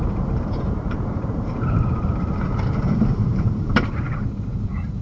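Steady low rumble of a car driving, as a windshield dashcam picks it up from inside, with a sharp click about four seconds in.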